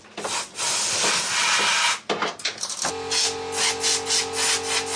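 Compressed-air blow gun on a compressor hose, hissing as it blows rust debris out from behind a cut-out car body panel: one long blast of about two seconds, then a run of short blasts, about three a second.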